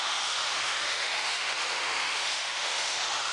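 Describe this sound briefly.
Jet engines of a line of BAE Hawk T1 trainers running on the ground at a distance: a steady, high-pitched rushing noise that holds level throughout.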